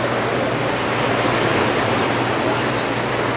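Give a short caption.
Small waves washing steadily on a beach, an even hiss with a faint low hum underneath.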